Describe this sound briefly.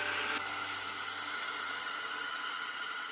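Homemade belt grinder's small 180 W electric motor running steadily, with the abrasive belt whirring over its pulley and bearing roller.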